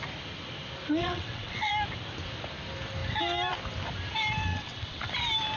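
A cat meowing repeatedly: a run of short meows, a little more than one a second, some lower and some higher in pitch.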